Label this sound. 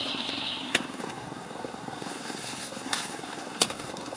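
outdoor ambience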